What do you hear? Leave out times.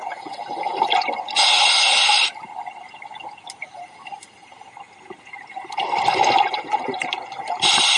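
Underwater scuba breathing through a regulator.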